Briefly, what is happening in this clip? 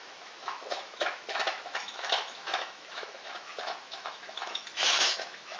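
Golden retriever chewing a hard dog bone: a steady run of irregular crunches and clicks as her teeth break it into crumbs.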